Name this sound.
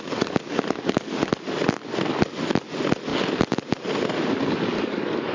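firework cake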